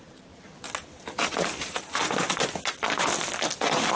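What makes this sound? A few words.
footsteps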